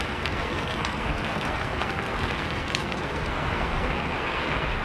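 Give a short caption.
Steady rain-like rushing noise with a few sharp ticks, the masking background track that hides the quiet affirmations of a subliminal recording.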